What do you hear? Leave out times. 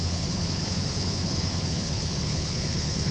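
Van's RV light aircraft's piston engine and propeller droning steadily, heard from inside the cockpit with a steady hiss of wind.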